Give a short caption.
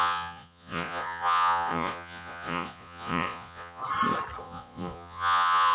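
An animal calling over and over.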